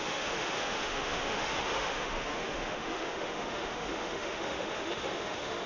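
Steady rush of a small waterfall cascading over rocks into a pool.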